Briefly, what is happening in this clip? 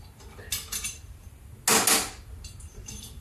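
Scattered small metallic clicks and clinks of a screwdriver, screws and metal parts as the ignition and flame rectification electrode is unscrewed from a gas boiler's burner.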